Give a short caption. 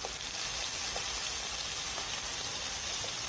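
Oyster mushrooms frying in oil in a pan, a steady sizzle with small scattered crackles.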